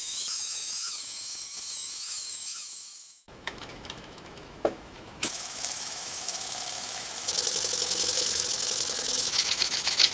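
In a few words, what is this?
angle grinder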